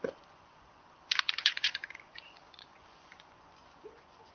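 Spray paint can shaken in a quick burst about one and a half seconds in, its mixing ball rattling as a cluster of sharp clicks, with a few single clicks before and after.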